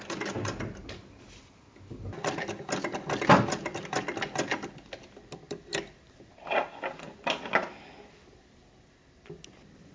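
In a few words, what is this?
sewing machine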